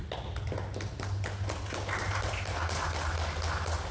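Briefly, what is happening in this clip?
Applause from a small group of spectators.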